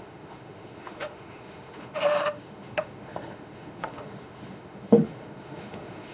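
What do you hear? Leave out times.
Metal tongs scraping and knocking against a clay pot while a whole raw black chicken is shifted into place inside it.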